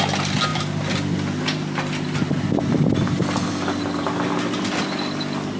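A steady low mechanical hum like an idling engine, with scattered footstep-like clicks and a short burst of knocks about two and a half seconds in.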